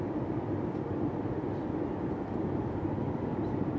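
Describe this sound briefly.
Steady cabin noise of a Boeing 737 MAX 8 in flight, heard from a window seat beside its CFM LEAP-1B engine: an even rumble of engine and airflow with most of its weight low and no change in level, during the descent toward landing.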